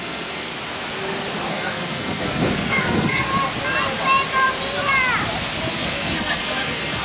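Unisphere fountain jets splashing, a steady rushing of falling water, with people's voices rising over it briefly in the middle.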